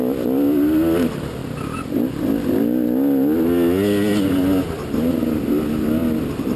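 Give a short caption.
Dirt bike engine revving up and down over and over as the throttle is worked through rough trail.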